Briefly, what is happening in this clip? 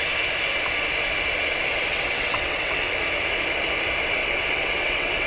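Steady whine and rush of the CFM56 turbofan engines of an Airbus A320-216 at taxi power.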